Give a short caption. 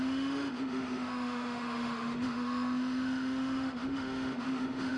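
Porsche 911 GT3 Cup race car's flat-six engine heard onboard at racing speed, its pitch climbing under acceleration and dropping at each gear change and lift, over and over.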